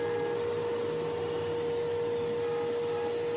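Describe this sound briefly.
Holztek RT1325V CNC wood router running: the spindle holds a steady whine while it routes grooves in a board.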